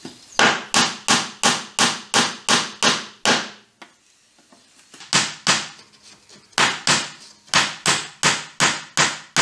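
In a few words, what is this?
hammer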